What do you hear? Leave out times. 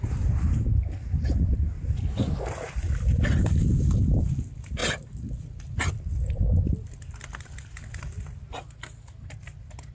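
Footsteps on a corduroy road of loose wooden logs across a bog, with scattered knocks as the logs shift underfoot, and wind buffeting the microphone in gusts.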